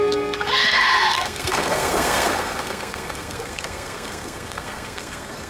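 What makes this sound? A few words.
goat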